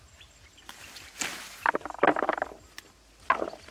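Leaves and twigs of a leafy bush rustling and crackling as hands push through and part its branches. The sound comes in a few short bursts, the loudest about two seconds in, with another near the end.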